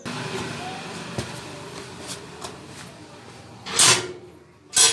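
Two loud clacks about a second apart near the end, the second with a short metallic ring, from a door or its latch being worked, over quiet shuffling of someone moving about.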